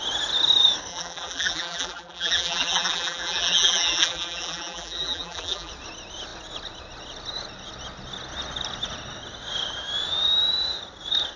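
High-pitched whine of a 1/18-scale 4WD electric RC buggy's motor and drivetrain, rising and falling in pitch as the throttle is worked.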